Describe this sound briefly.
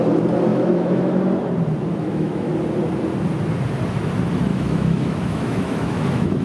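Steady road-traffic noise of a busy city street, cars and motorbikes running together in one constant hum.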